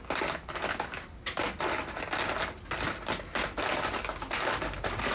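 Plastic pens and markers clicking and clattering against each other in a quick, irregular series as they are rummaged through for particular colours.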